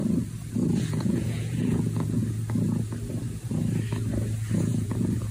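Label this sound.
cat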